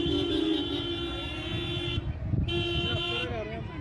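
Vehicle horn honking: a long, steady honk for about two seconds, a brief break, then a shorter honk, over crowd voices.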